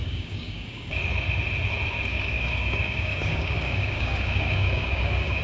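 A pot of liquid heating on a gas burner: a steady low rumble with an even high hiss, growing louder about a second in.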